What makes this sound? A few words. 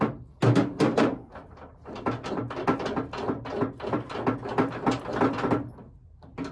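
ratchet wrench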